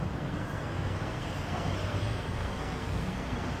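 Steady low room hum with a faint even background noise, unchanging throughout.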